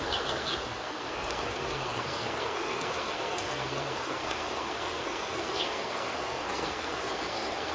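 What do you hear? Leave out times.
Steady rush of the river Doubs flowing fast past the bank, with short high chirps scattered throughout.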